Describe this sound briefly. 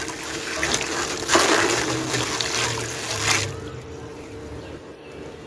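A dry sand-cement ball crumbled by hand, its grit crunching and pouring down into a tub of water in uneven surges with short lulls. A faint steady hum sits underneath.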